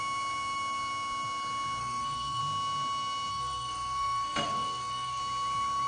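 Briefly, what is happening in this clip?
Truck warning buzzer sounding one steady, unbroken high tone, with an engine idling underneath.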